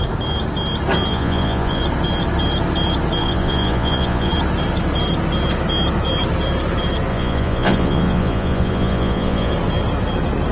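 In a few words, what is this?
truck crane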